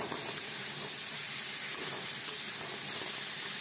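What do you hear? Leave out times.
Ridge gourd, potato and ground masala paste sizzling steadily in oil in a steel kadai, stirred now and then with a spatula.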